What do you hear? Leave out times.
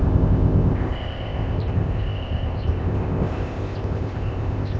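Harbour ambience at a ferry quay: a steady low mechanical hum from docked ferries and port machinery.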